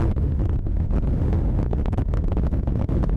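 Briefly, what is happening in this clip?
Strong storm wind buffeting the microphone in a loud, continuous low rumble, over heavy storm surf breaking on the beach.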